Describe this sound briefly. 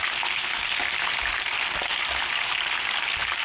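Batter-coated shrimp deep-frying in a pan of oil.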